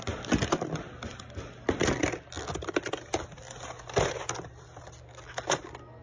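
Irregular knocks and rattles of boxed power tools and plastic-cased tool packaging being handled in a shopping cart, about half a dozen sharp hits, the loudest about one and a half seconds in.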